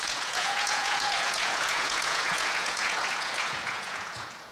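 Audience applause: many hands clapping, building quickly, then dying away toward the end.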